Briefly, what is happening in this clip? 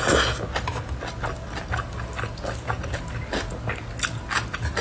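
Close-up eating sounds of a person chewing cold wide liangpi noodles.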